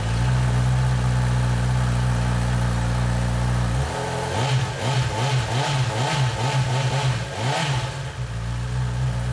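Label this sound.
motorcycle engine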